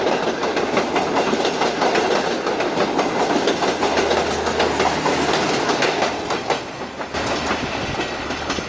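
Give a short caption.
Passenger coaches of a long-distance train rolling past close by, wheels clacking steadily over the rail joints.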